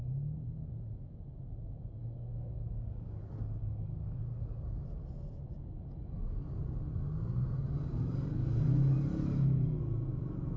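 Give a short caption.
Electric drivetrain of a 1/10-scale Axial SCX10 II rock crawler, a brushed 540-size 27-turn motor through its gears, whining as the truck crawls over dirt and gravel.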